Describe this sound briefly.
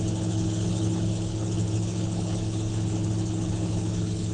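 Gyrocopter's engine running steadily in flight, with an even rush of air over it.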